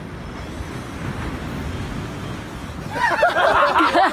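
Low wind rumble on the microphone. About two and a half seconds in, several people break into loud laughing and shrieking.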